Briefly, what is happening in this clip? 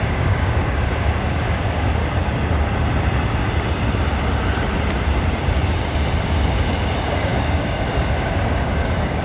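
Steady outdoor background noise: an even low rumble with a hiss over it, unchanging throughout.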